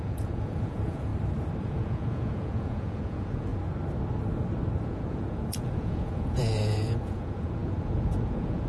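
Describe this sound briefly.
Steady low rumble.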